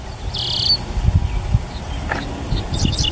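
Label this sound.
wind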